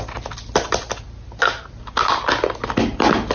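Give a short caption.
Hands handling small plastic slime tubs, prying and peeling their lids: a run of crackly plastic clicks and crinkles.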